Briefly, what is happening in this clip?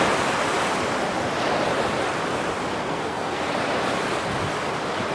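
Small ocean waves breaking and washing up a sandy beach at the water's edge, a steady rush that swells louder several times as sets come in.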